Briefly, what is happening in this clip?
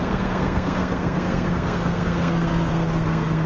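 Infiniti G35 coupe's 3.5-litre V6 engine heard from inside the cabin while driving and shifting through the gears.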